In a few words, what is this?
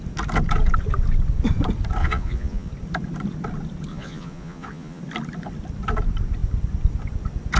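water lapping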